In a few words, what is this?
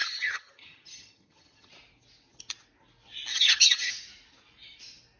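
conure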